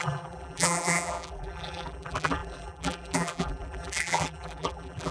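Light clicks and taps of a hand handling a bare instrument-cluster circuit board on a work mat, with two short voice-like calls, one at the start and one about half a second in.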